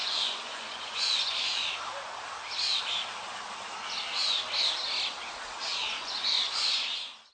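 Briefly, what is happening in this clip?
Birds chirping: a dense, continuous stream of short, high calls over a steady background hiss.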